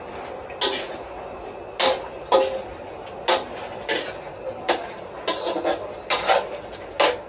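Kitchenware clinking: about a dozen sharp, irregular clinks and knocks of dishes or utensils.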